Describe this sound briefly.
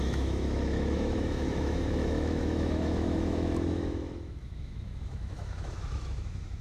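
Off-road motorcycle engine running steadily while riding, its pitch wavering a little.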